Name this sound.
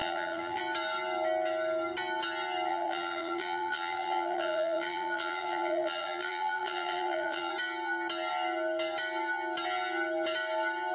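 church bell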